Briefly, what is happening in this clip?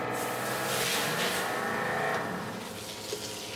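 Fire engine pump and Fast Foam 150 foam system running with a steady mechanical hum.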